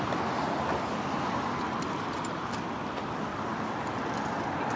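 Steady hum of road traffic that swells and eases slowly, with a few faint light ticks above it.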